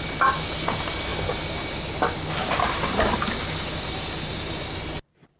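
A few light knocks and clicks of a small 3D printer being set down and shuffled into place on a wooden workbench, over a steady hiss. The hiss cuts off abruptly about five seconds in.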